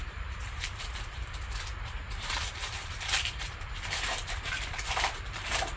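Foil trading-card pack being crinkled and torn open by hand, a string of irregular crackly rustles starting about two and a half seconds in, over a low steady hum.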